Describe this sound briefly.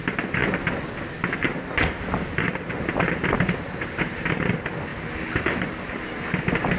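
Aerial fireworks shells bursting in quick succession: a dense, unbroken run of bangs and crackles.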